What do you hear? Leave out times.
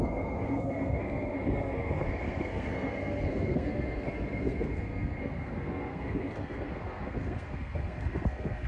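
Wind buffeting the microphone over the steady running noise of a vehicle being ridden along a road, with a faint high whine held throughout.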